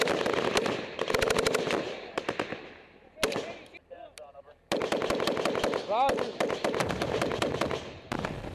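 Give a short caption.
Machine gun firing long, rapid bursts.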